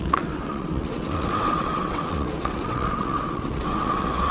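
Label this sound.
crayon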